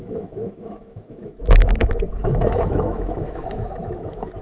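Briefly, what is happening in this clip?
Muffled water gurgling and rushing, heard through an underwater camera housing.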